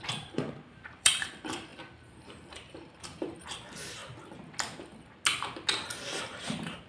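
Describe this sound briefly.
Close-miked eating sounds: a man chewing and smacking his lips on mouthfuls of sausage fried rice eaten with his fingers. Irregular sharp smacks and clicks.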